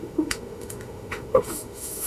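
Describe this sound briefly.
Small clicks and scrapes of handwork: paracord and its guide wire being pulled through holes in a wooden nunchaku section.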